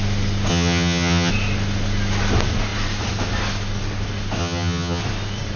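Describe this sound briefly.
ER25 electric multiple unit heard from inside a passenger car: a steady electric hum with several pitched tones over running noise.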